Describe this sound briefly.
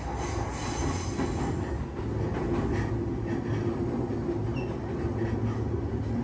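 JR East E233-0 series electric train running, heard from inside the car, its wheels clicking over the joints of unwelded jointed rail.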